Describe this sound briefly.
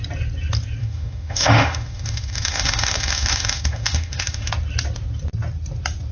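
Wood fire of split logs crackling, with irregular sharp pops over a steady low rumble.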